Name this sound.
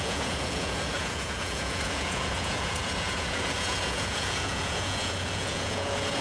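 train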